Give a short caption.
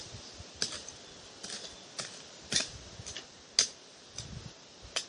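Short-handled hand hoe (kudal) chopping into stony garden soil.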